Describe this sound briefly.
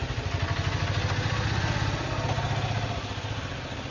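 A motor vehicle's engine running with a steady fast low pulse.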